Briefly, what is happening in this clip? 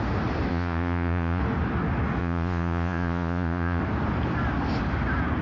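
Steady outdoor wind rumble on the microphone.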